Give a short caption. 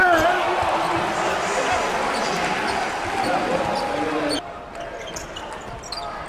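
Basketball arena game sound: a steady crowd din with voices, changing abruptly several times as the clips cut between plays.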